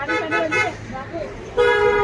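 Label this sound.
horn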